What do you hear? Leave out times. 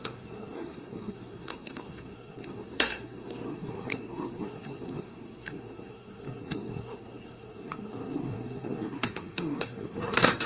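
Chicken pieces blanching in boiling water in a nonstick frying pan: a steady low bubbling, broken by occasional sharp clicks of metal tongs knocking against the pan as the pieces are turned.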